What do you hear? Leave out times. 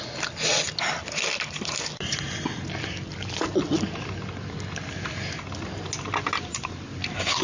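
Close-up eating sounds of cooked chicken being bitten, torn apart and chewed, with scattered sharp crunches.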